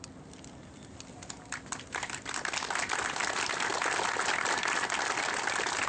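Applause from a group clapping. It begins as a few scattered claps, swells into steady, full applause about two seconds in, and cuts off suddenly near the end.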